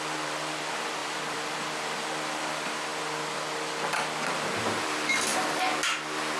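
A few sharp metallic clicks and clinks from a ratchet wrench and socket worked on the generator's bolts, about four to six seconds in, over a steady machine hum.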